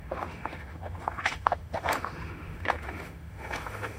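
Footsteps crunching on stony, gravelly ground: a string of faint, irregular crunches, over a low steady rumble.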